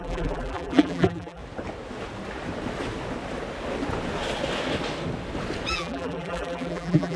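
Steady wind and water noise, with two sharp knocks about a second in, another near the end, and a brief high chirp around six seconds in.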